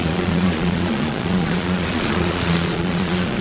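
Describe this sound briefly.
Wind buffeting the microphone over open water, with the low steady hum of boat engines running.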